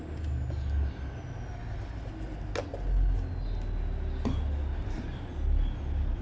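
A steady low rumble with a few sharp clicks, about two and a half and four and a half seconds in, as multimeter test leads and an alligator clip are handled on the bench.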